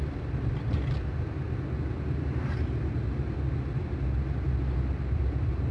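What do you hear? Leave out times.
Steady road and engine noise from a moving car, heard from inside the cabin.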